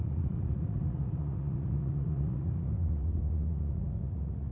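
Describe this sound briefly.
Cummins ISL9 diesel engine of a NABI 40-foot transit bus running under way, heard from inside at the rear of the bus.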